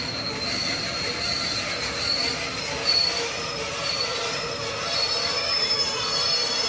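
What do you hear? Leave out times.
Freight train of tank wagons running past with a steady rumble of wheels on rail.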